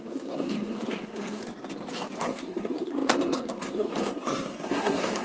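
Domestic pigeons cooing, with a few sharp clicks or taps mixed in.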